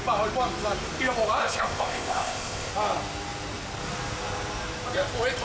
Ln., Chengfu Rd., Nangang Dist., Taipei City - Quarrel
Quarrel, Rode NT4+Zoom H4n
台北市 (Taipei City), 中華民國